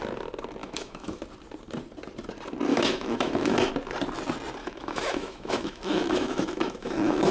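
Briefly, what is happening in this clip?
Action figure packaging being opened by hand: plastic and cardboard crinkling and tearing, with many sharp, irregular clicks and snaps.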